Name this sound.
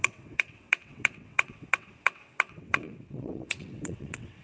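tapping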